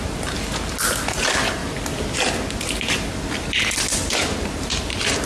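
Jelly cube slime, clear glitter slime packed with small cubes of sponge, being stretched and pressed by hand. It gives off irregular crunchy crackles and pops, a few to a second, clustering where it is pushed back into the glass near the middle and later.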